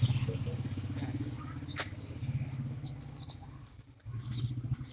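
Short, high bird chirps every second or so, over a vehicle engine that fades away in the first few seconds.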